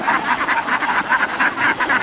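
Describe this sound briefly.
A large flock of domestic ducks quacking all together, a dense unbroken chatter of overlapping calls.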